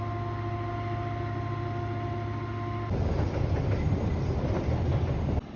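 Coal train hauled by two EMD CC205 diesel-electric locomotives. It begins with the engines running steadily with a steady whine. About three seconds in it cuts to a louder rough rumble of loaded coal wagons passing close. It then cuts abruptly to a quieter, steady locomotive running sound.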